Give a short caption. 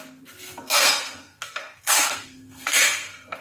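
Small screwdriver prying the glued plastic diffuser cover off an LED T-bulb's body.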